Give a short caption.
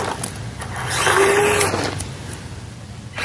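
SCX24 Wrangler 1/24-scale RC crawler's small electric motor and geared drivetrain whirring in several bursts of throttle with short pauses between them, as it climbs loose dirt.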